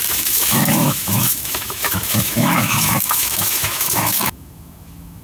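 Dachshund growling in short, irregular bursts while playing with a basketball, with a few clicks and knocks from its mouth on the ball. The sounds stop about four seconds in.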